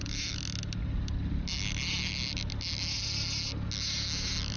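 Line-counter trolling reel's drag buzzing as a hooked king salmon strips line, in spells with brief stops, over a steady low hum from the boat's motor.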